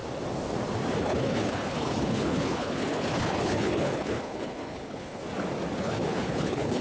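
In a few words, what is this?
wind and water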